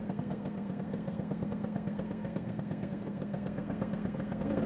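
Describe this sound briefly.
Vespa P200E 200cc two-stroke single-cylinder engine running at low revs as the scooter rolls to a stop in traffic.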